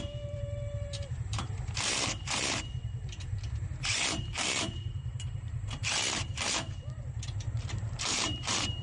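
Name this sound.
impact driver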